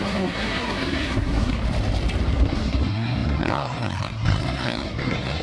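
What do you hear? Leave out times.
Several motocross dirt bikes riding the track, their engines revving up and down through gear changes and corners in a continuous, overlapping racket.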